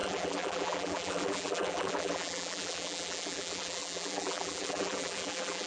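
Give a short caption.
Heavy wind noise buffeting a motorcycle-mounted camera's microphone at road speed, crackling in places, with the motorcycle's engine faintly audible underneath.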